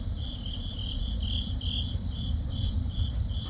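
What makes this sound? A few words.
cricket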